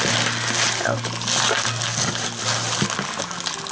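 Bubble wrap and plastic packaging crinkling and rustling under hands, in small irregular crackles over a faint steady low hum.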